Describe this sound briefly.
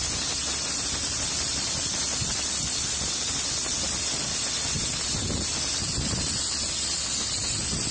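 Compressed-air spray gun hissing steadily as it mists a mix of hydraulic oil and diesel onto a truck bed's conveyor chains.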